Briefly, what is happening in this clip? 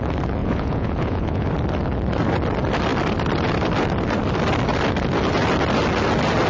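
Steady rush of wind and road noise from a car moving at speed, the wind buffeting the microphone held by the open window.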